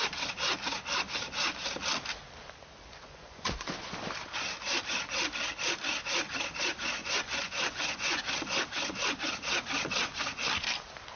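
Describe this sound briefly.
Wooden-framed bow saw cutting through a snow-covered log in fast, even back-and-forth strokes. It works in three runs, broken by two short pauses.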